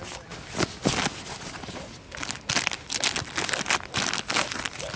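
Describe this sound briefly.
Thin plastic packaging bag crinkling and rustling in irregular bursts as it is opened by hand and a foil-wrapped firework ball is pulled out of it.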